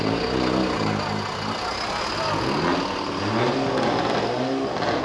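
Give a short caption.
Car engines revving hard and accelerating as cars pass one after another, each run climbing steeply in pitch and dropping back, repeated many times.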